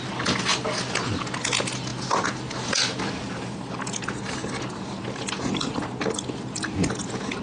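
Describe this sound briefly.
Close-up eating sounds of people eating ice cream: biting and crunching of wafer cones.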